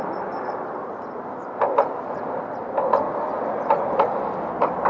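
Riding noise from a Razor MX500 electric mini dirt bike: a steady rush of wind and wheels. From about two seconds in there is a run of short knocks in pairs, about one pair a second.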